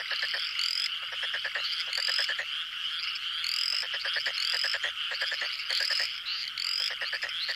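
Dense chorus of animal calls: rapid pulsing trills under a steady band of calling, with short rising chirps repeating about once a second. It starts abruptly.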